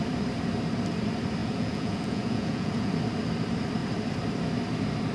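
Steady low road and engine rumble inside a moving vehicle's cabin.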